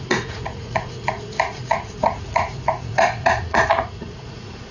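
Kitchen knife sawing through the browned cheese crust of a baked lasagna in a glass baking dish: a run of short, crisp crunching strokes, about three a second, stopping about four seconds in.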